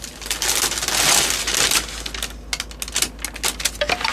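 Thin plastic bags rustling and crinkling as takeout food is pulled out of them: a rustling swell in the first half, then a run of quick sharp crackles.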